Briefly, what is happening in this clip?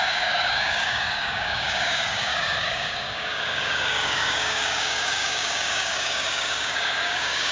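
Pressure washer spraying snow foam through a foam cannon: a steady, loud hiss of spray over the low hum of the washer's pump motor.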